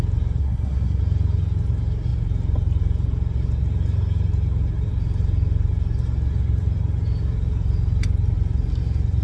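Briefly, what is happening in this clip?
Steady low rumble of an idling truck engine, heard from inside the cab.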